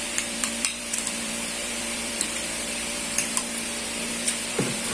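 Scattered light clicks and taps of a spoon and chopsticks against a plate and bowls as two people eat, over a steady low hum and hiss. A brief pitched sound comes near the end, with the sharpest click just after it.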